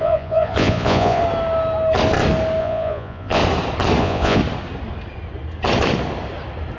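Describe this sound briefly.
Consumer firework cake firing a volley of aerial shells.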